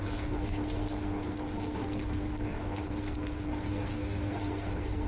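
A cat crunching dry kibble: quick, irregular small crunches, over a steady background hum.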